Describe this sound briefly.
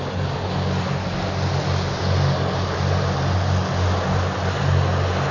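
A 40 hp outboard motor running steadily under way, a constant low drone, with the rush of the churning wake behind the boat.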